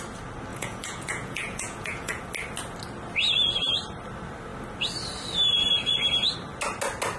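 Sharp clicks like finger snapping, about three a second, broken near the middle by two high, steady squeaky tones, the second one longer. These are noises made to get a posing puppy to look toward the camera.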